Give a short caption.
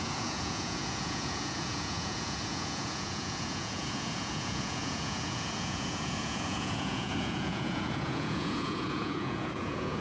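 Homemade turbocharger-based jet engine running steadily, a loud whine whose pitch drifts up and down.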